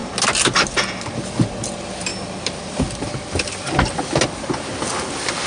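Clicks, knocks and rustling from someone moving about inside a stopped car's cabin while handling the camera, with the sharpest knock about three and a half seconds in.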